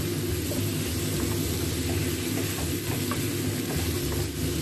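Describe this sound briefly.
Cubed pork ribs frying in hot oil in a pan, a steady sizzle, with a wooden spatula stirring and scraping the pieces now and then.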